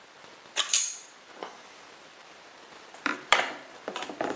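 Sharp metallic clicks and clacks from the parts of a Henry Big Boy .44 Magnum lever-action rifle being handled and worked apart. There are two near a second in, a lighter one shortly after, and a quick cluster of several from about three and a quarter to four and a half seconds.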